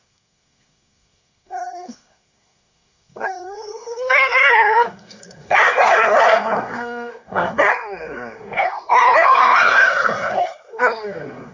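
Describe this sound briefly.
Two dogs vocalizing back and forth in a string of drawn-out, wavering howl-like calls and whines.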